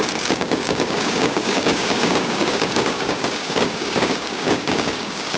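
Aerial fireworks bursting in quick succession, many sharp bangs and crackles running together into a dense crackle, easing off near the end.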